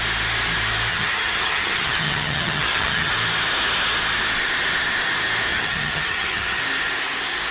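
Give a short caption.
Handheld rotary tool running at high speed with a thin motor whine, its abrasive wheel grinding rust off cast-iron meat grinder parts with a steady scraping hiss.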